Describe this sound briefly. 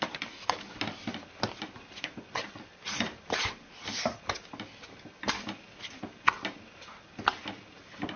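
Soft, sticky bread dough being kneaded by hand in a large metal bowl: an irregular run of wet slaps and knocks against the bowl.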